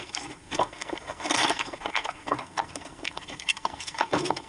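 Scattered light clicks, taps and rustles of a plug-in ECU circuit board, its metal case and wiring loom being handled and fitted together, with a few sharper knocks about half a second in and again near the end.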